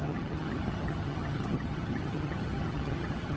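Steady car cabin noise: a low rumble and hiss from the running car, with a faint, regular ticking about three times a second.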